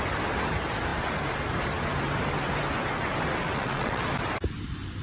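Floodwater rushing and splashing against a car as it drives through a flooded street, a loud, steady rush. It cuts off suddenly about four and a half seconds in, giving way to a quieter low rumble.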